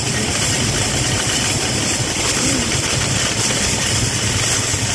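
Car engine running and tyres rolling on asphalt, heard from inside the moving car: a steady low hum with road noise.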